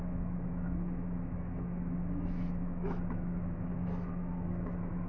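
Steady low hum of a kitchen appliance, with a few soft scrapes and taps as bread cubes are slid off a wooden chopping board into a frying pan.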